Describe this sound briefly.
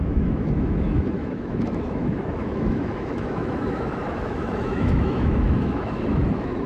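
Steady road noise from inside a car driving at speed on an asphalt road: tyres and wind making a continuous rumble.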